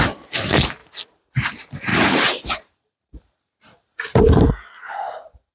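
A birch log being handled: scraping and rustling in snow, then a heavy wooden thud about four seconds in as the log is dropped onto a wooden sawhorse.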